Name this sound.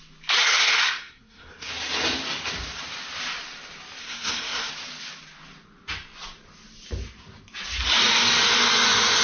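drill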